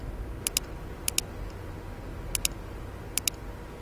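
Computer mouse button clicked five times at uneven intervals, each click a quick pair of sharp snaps, over a low steady background hum.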